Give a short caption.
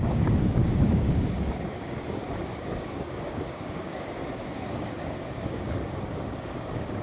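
Gusting wind buffeting the microphone over the steady rush of heavy lake surf breaking against a stone breakwater.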